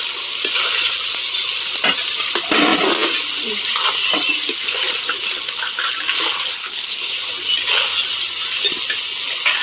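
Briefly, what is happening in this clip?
Chopped onions sizzling in hot oil in a steel kadai, a steady hiss.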